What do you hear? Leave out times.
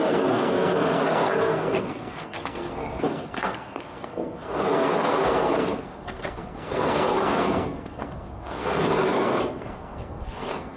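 Heavy steel ramp rails being dragged and levered over wet stone setts and tram track.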